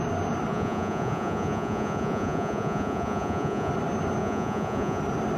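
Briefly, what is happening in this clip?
Xingyi 800-4E remote-controlled polishing machine running steadily: a constant loud motor drone with a few held tones over dense grinding noise, unchanged throughout.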